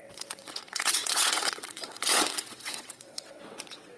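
Foil wrapper of a 2015/16 Upper Deck Artifacts hockey card pack crinkling as it is torn open, in two main bursts, about a second in and again just past two seconds.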